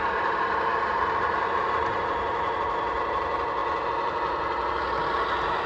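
An OO gauge model diesel locomotive's sound decoder playing a steady diesel engine running sound through its small speaker.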